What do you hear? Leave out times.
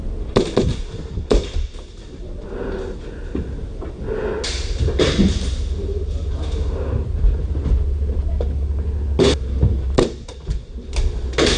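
Airsoft gunfire.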